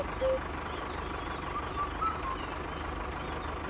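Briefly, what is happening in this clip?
Steady engine running noise, like a tractor idling.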